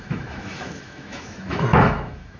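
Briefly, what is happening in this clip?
Plates being set down and moved on a cloth-covered table: a few separate knocks.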